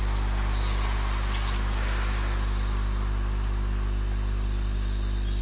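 Steady electrical hum with a constant hiss: mains hum and its overtones picked up by the recording microphone, with no other sound over it.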